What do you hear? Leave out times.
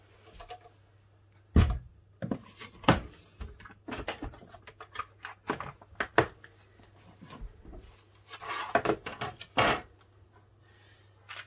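Handling knocks and clatter as a manual die-cutting machine is set down and its plastic cutting plates are laid in and slid about.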